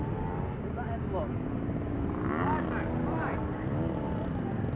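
Children's voices calling and chattering outdoors over a steady low rumble, with the voices loudest about halfway through.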